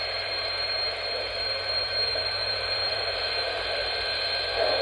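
Steady hiss and electrical hum from the recording itself, with a faint, constant high-pitched whine; no distinct event.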